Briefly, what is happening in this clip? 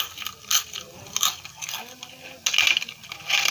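Crisp papad crackling and snapping as it is broken and crushed by hand into rice and curry.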